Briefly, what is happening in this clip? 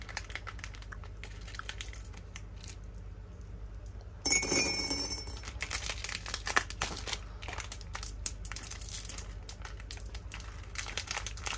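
Plastic candy wrappers crinkling and tearing as candies are unwrapped, with many small rustles and clicks.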